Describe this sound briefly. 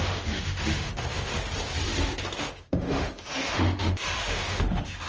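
Old pleather lining and its fuzzy backing being ripped and peeled off a boat's cabin wall by hand.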